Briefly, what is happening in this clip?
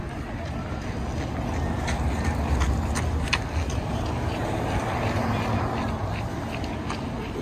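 Outdoor ambience.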